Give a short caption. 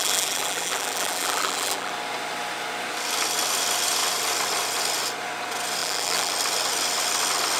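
Small wood lathe running while a turning tool cuts a spinning wooden handle blank: a steady hiss of cutting over the motor's low hum.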